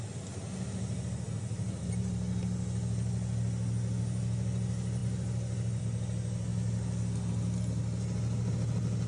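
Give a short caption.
Steady drone of a road vehicle's engine, heard from a vehicle following a loaded logging truck along a winding road.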